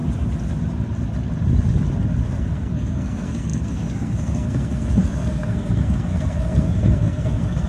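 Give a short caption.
Pontoon boat under way: a steady low rumble of its motor mixed with wind on the microphone.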